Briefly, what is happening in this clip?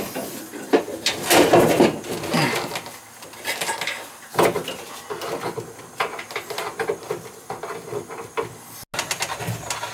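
Irregular knocks, clinks and scrapes of tools and metal fittings as a new two-handle faucet is fastened to a laundry tub from underneath.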